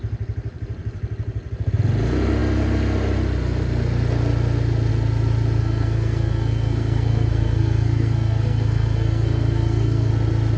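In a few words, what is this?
motorcycle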